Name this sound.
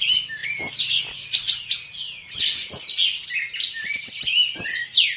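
bulbul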